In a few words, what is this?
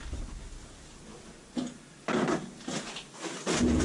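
knock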